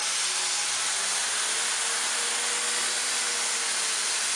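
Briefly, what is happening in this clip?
Belt grinder grinding a steel sword blade.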